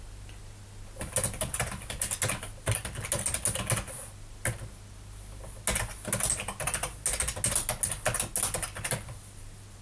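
Computer keyboard typing in two quick runs of keystrokes with a short pause about five seconds in: a GitHub username typed at a terminal prompt, then the password.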